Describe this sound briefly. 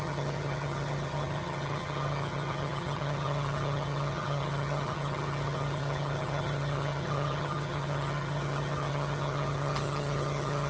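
Small gas engine of a log splitter running steadily.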